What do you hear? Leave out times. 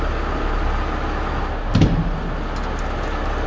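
Heavy rotator tow truck's diesel engine running steadily to power its boom and winches, a constant drone with a deep rumble.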